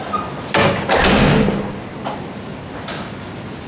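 A room door being shut: a sharp latch click, then about half a second later a louder bang as the door closes, dying away quickly.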